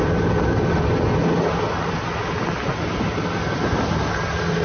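Boat's outboard motor running steadily under way, with wind rushing and buffeting over the microphone.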